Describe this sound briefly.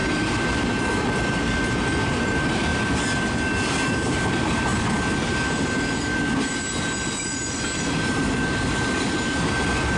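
Freight train of autorack cars rolling past, with a steady wheel rumble and a constant high whine.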